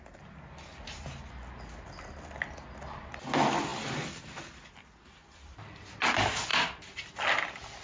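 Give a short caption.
Irregular kitchen handling sounds: clicks, knocks and rustles of fresh peas being shelled and handled in bowls, with a few louder clatters of dishes and a metal pot and strainer.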